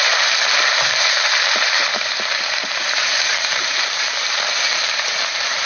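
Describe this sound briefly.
Onion paste frying in hot oil in a wok: a steady sizzling hiss, with light scrapes and stirs of a spatula.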